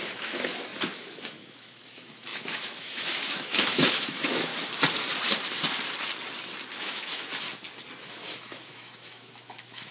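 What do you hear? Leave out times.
Nylon play-tent fabric rustling and crinkling as a toddler crawls through it, in uneven bursts.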